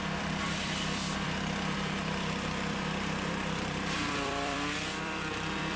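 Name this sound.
grass chopper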